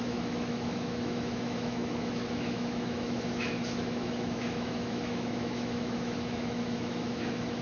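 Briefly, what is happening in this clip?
Steady electric hum of running aquarium equipment, with a few faint clicks now and then.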